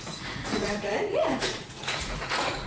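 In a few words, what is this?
baby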